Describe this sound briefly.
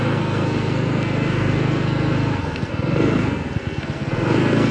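Honda ADV160 scooter's single-cylinder four-stroke engine running while under way, heard from the handlebars.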